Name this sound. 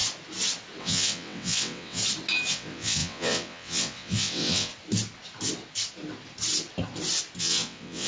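cylinder head sanding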